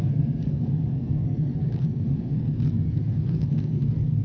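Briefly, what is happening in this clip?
Steady low rumble of a jet airliner's cabin noise, engines and airflow heard from inside the cabin during descent, with a few faint clicks.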